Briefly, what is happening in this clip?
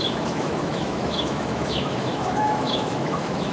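Steady rain falling.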